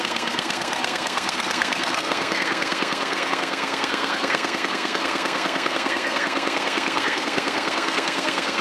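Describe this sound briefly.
Diesel engine of a river passenger ferry running with a rapid, steady thudding.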